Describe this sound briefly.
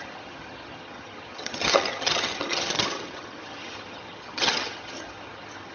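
White canary moving about its wire cage: a few sharp knocks and wing flutters against the bars and perches.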